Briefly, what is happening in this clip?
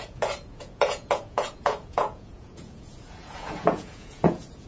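Knife scraping against the rim of a metal baking tray and through layered phyllo dough, in short runs of scratchy strokes.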